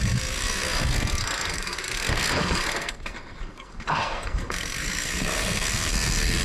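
Mountain bike rolling down a dirt forest singletrack: continuous tyre and trail noise with knocks and rattles from the bike over roots, and the rear hub's freewheel clicking as it coasts. It goes briefly quieter about three seconds in.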